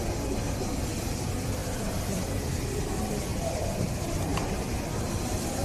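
Steady low background rumble, with faint distant voices about three and a half seconds in and a single small click shortly after.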